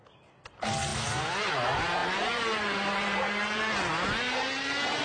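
A motor engine's sound comes in suddenly about half a second in and runs at a steady pitch, dipping briefly twice and rising slightly near the end, like revving.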